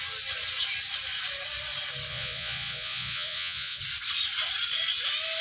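Small paintbrush scrubbing finish onto a wooden door panel: a steady scratchy rubbing in quick, even strokes.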